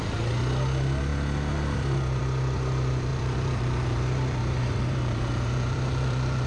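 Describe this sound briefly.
Suzuki GZ250 single-cylinder motorcycle engine idling, heard from the saddle.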